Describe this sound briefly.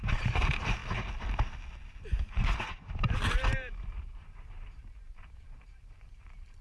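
Indistinct voices.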